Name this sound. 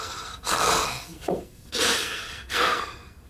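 man sobbing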